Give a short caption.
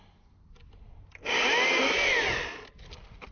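Stihl MSA 120C battery chainsaw's electric motor and chain running in two bursts.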